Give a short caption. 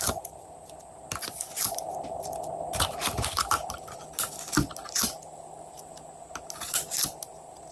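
A thin plastic blister tray crackling and clicking as soft blue clay discs are pressed out of it by hand.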